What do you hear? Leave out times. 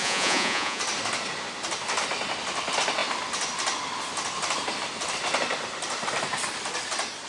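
EH500 electric locomotive hauling a long container freight train running through without stopping.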